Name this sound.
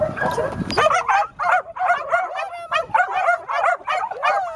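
dog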